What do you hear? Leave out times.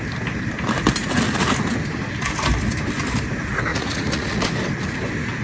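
Light rustling and small taps of crispy fried chicken tenders and paper liners being handled, over a steady hiss of rain.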